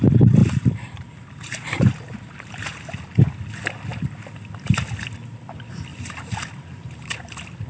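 Wading through a flooded rice paddy: feet sloshing and splashing in shallow water and mud. A quick run of louder sloshes comes in the first second, then scattered single splashes.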